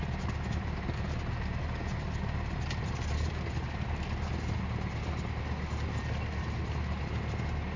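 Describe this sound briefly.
Cessna 172's piston engine and propeller running steadily at low taxi power, heard from inside the cabin as a deep drone.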